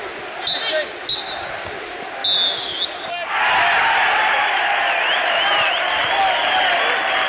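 A football kicked on an artificial pitch: two sharp thuds about half a second apart over open-air background noise. From about three and a half seconds in, a louder, steady dense sound takes over.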